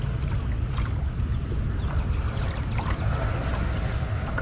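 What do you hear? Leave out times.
Wind buffeting the microphone as a low rumble, with water slapping against the hull of a small boat in a few short splashes.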